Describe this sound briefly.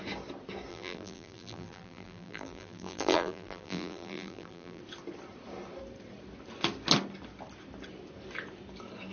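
Close-miked wet eating sounds: chewing and lip smacks from eating rice mixed with dal by hand, with the squish of fingers working the rice on the plate.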